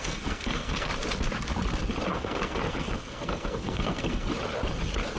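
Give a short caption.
Mountain bike riding fast down a rough dirt singletrack: tyres rumbling and the bike rattling and knocking irregularly over roots and rocks.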